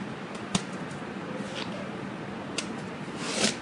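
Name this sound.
trowel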